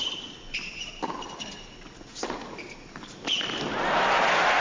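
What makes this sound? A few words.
tennis ball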